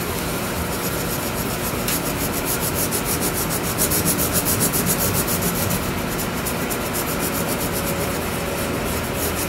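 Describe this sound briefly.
Wax crayon rubbing back and forth on paper, faint and steady.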